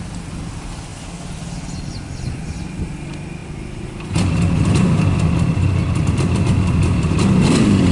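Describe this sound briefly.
Yamaha RD350 (Rajdoot 350) two-stroke parallel-twin motorcycle engine being kick-started.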